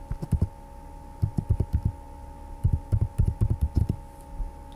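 Typing on a computer keyboard: sharp keystrokes in a few short runs, over a faint steady hum.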